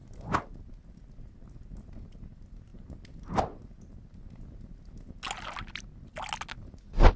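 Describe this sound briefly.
Kitchen preparation noises: scattered knocks and clinks against a metal bowl, with stretches of pouring or stirring hiss in between.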